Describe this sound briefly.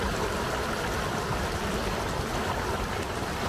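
River water rushing and churning over a low stone weir into whitewater.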